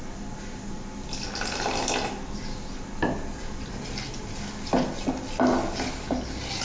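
A spoon stirring gram-flour batter in a steel bowl: a wet stirring sound, then several sharp clinks of the spoon against the bowl, the loudest about two thirds of the way through.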